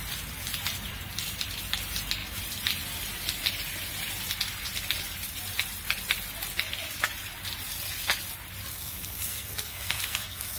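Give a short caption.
Water spray hitting the leaves of garden trees: a steady hiss with an irregular crackling patter of drops striking the foliage.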